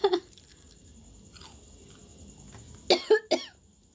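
A woman coughing while eating a raw green chilli, as the chilli's heat catches her throat: a few coughs at the start, then three sharp coughs about three seconds in.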